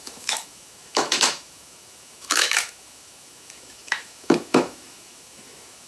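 Several short plastic clicks and knocks in small groups as a small jar of white chalk paste is picked up and handled on a work table.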